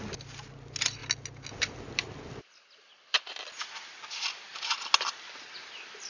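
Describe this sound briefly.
Metal camping gear being handled in the snow.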